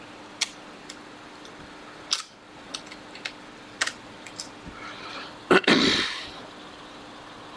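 Sharp metal clicks of a tool prying at the metal shield on an iPad Air logic board, about six spread over a few seconds, then a louder scraping clatter about five seconds in. A steady low hum runs underneath.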